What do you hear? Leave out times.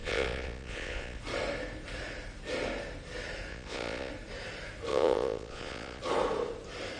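A man breathing hard and rhythmically from exertion during bodyweight squats.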